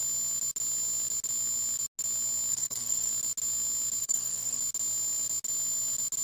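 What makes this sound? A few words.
electronic tone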